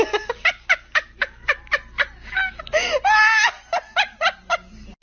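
A person laughing in a rapid run of short high-pitched giggles, about three to four a second, with a longer drawn-out laugh about two and a half seconds in; it cuts off abruptly near the end.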